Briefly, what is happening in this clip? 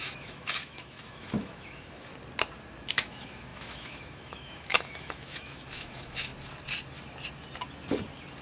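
Small metal parts of an FLP adjustable scooter kickstand handled by gloved hands: scattered sharp clicks and clinks.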